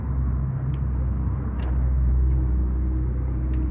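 A motor running steadily with a low rumble and hum, with a few faint light clicks.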